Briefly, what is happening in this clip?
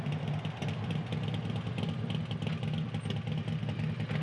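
Carbureted 1999 Harley-Davidson Electra Glide's V-twin engine running at low speed.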